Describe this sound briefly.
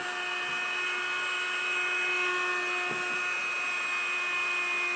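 CLEANmaxx cordless cyclone handheld vacuum cleaner switched on.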